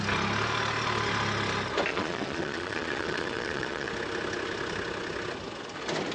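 Toyota Land Cruiser HZJ79's six-cylinder diesel engine running with the truck stuck in a riverbed. The sound starts abruptly, with a strong low engine note for about two seconds, then settles into a steady drone that eases off near the end.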